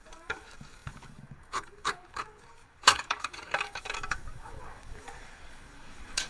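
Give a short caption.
Roofing slate being trimmed on a lever-arm slate cutter: a series of sharp snaps and crunches as the blade shears chips off the slate's edge.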